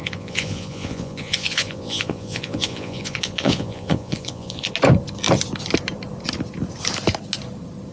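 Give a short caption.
Car keys jangling, with a string of clicks and knocks from the key fob and cabin controls of a 2020 BMW X6 being handled.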